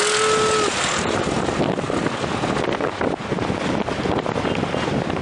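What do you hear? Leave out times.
Wind buffeting the microphone hard, over the distant engine noise of a jet airliner taking off and climbing away.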